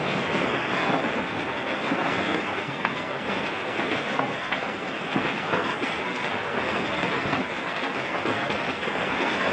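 Heavy hailstorm: hailstones pelting down in a dense, steady clatter of countless small impacts on the ground and trees.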